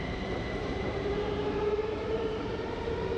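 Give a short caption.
Kaohsiung MRT Red Line metro train heard from inside the car as it pulls out of a station. Steady running noise, with the traction motors' whine rising slowly in pitch as the train gathers speed.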